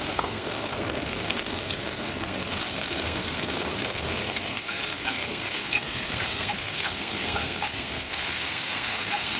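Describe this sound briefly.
Sliced onion hitting a hot oiled cast-iron skillet and sizzling loudly.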